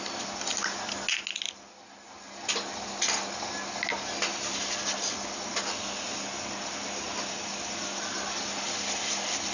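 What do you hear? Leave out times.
Handling noise: irregular rubbing and scraping with scattered sharp clicks and knocks.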